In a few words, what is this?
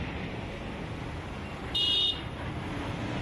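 traffic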